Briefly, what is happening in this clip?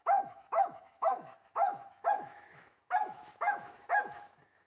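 Coon dog barking treed.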